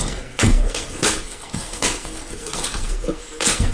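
A shrink-wrapped cardboard box being handled and tipped up on a table. Its plastic wrap rustles, and there are four sharp knocks and taps, the last near the end.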